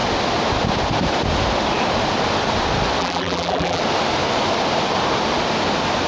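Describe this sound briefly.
Steady, even rush of a tall waterfall, a continuous hiss of falling water.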